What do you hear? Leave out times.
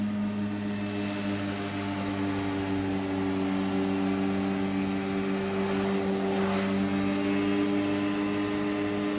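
Hovercraft engine and fan droning steadily across the water, getting louder as the craft comes closer.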